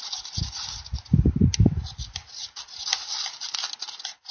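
Ferro rod struck again and again with the spine of a Mora Companion Heavy Duty knife, a quick series of sharp scrapes that throw sparks.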